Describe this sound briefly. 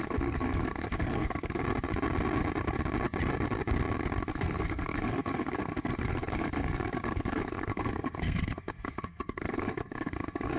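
Close-range daytime fireworks barrage fired from a rack of ground mortar tubes: dense, continuous bangs and crackling merging into one loud, unbroken roar.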